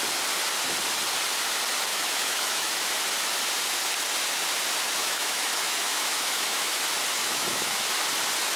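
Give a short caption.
Tall waterfall with an 88 m drop pouring in heavy flow: a steady, dense rush of falling water.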